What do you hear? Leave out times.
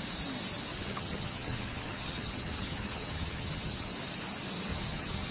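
Cicadas in a dense, steady, high-pitched chorus.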